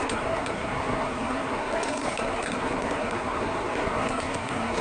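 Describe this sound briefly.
Plastic snack-chip bag crinkling as it is handled, with scattered sharp crackles and crunches, over a steady background hum.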